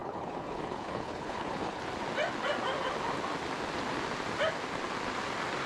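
Steady heavy rain, with a dog giving a few short barks.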